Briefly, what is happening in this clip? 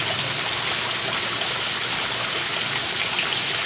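Steady rush of running water in a koi pond, with a few brief faint splashes as the fish break the surface.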